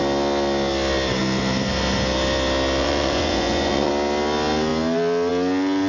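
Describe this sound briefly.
Sportbike engine heard onboard at racing pace on a track, its pitch climbing hard under acceleration and dropping several times as it shifts and slows for corners, with wind rushing past.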